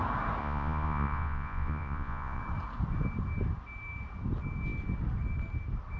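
A vehicle's reversing alarm beeping at one steady pitch, about twice a second, over wind buffeting the microphone.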